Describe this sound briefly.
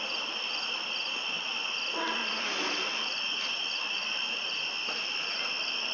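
Night chorus of crickets and other insects: a steady high trill.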